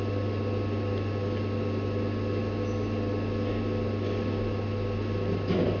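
Electric potter's wheel running with a faint, steady low hum.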